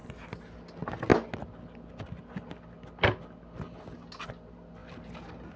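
Handling noise from a motorcycle helmet being turned over and inspected: scattered light clicks and knocks, with two sharper knocks about a second and a half and three seconds in.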